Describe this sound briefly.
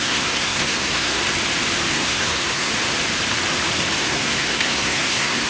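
Running water making a steady, even rush, with no separate splashes or drips.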